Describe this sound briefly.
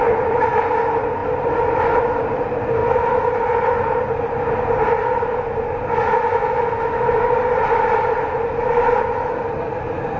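Kelana Jaya Line LRT train running at speed through a tunnel: a steady two-tone hum over wheel and rail rumble.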